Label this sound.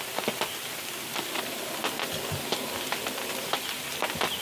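ticks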